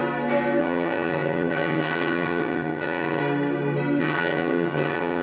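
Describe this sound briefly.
Full peal of the parish church's tower bells: several large bronze bells, the main four tuned d', f♯', a', b', ringing together in a continuous stream of overlapping strokes.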